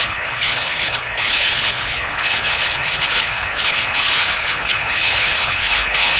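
Ghost-detector app on a smartphone playing a steady radio-static hiss with a faint steady tone in it. The hiss thins out briefly about once a second.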